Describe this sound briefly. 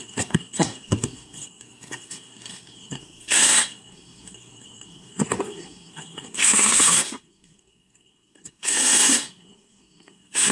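Subwoofer being reassembled by hand: scattered clicks, knocks and rattles of parts and screws.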